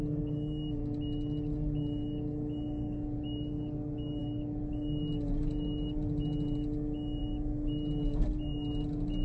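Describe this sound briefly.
Kubota KX-080 excavator's diesel engine running steadily under load while the machine tracks and turns around.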